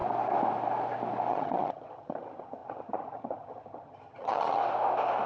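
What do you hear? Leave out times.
Firefighters getting into turnout gear: fabric rustling, footsteps and scattered knocks and clicks over a steady low hum. The sound changes abruptly several times as the scene cuts.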